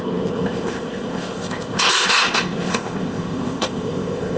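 Passenger train carriage interior running noise: a steady rumbling hum with a thin constant whine. About two seconds in comes a short, loud hiss.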